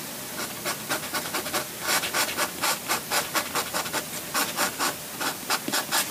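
A knife blade scraping red wax crayon off an illustrated paper page in a quick run of short, faint strokes, about three or four a second, starting about half a second in. The crayon is lifting off the paper.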